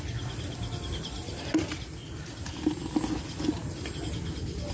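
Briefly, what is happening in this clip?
Insects trilling steadily at a high pitch over a low rumble.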